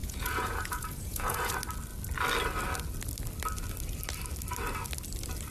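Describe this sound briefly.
Chestnuts being stirred with a wooden spoon in a perforated metal roasting pan, in about six short scraping strokes. Under the scraping, the wood fire crackles with sharp pops.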